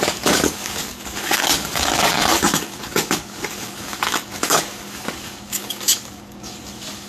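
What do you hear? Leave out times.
Packing material being handled while glass pieces are unwrapped.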